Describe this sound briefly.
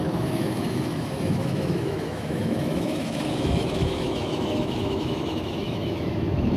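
Radio-controlled model Volvo A40G articulated dump truck driving across gravel, its motor and drivetrain running with a steady mechanical sound.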